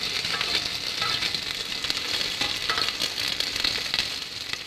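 Chopped ingredients sizzling and crackling steadily in hot mustard oil in an open aluminium pressure cooker.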